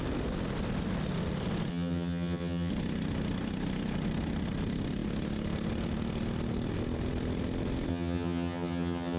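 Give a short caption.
Racing kart engine running hard, its pitch climbing along the straights and dropping sharply several times as it slows for corners, over a steady rush of noise.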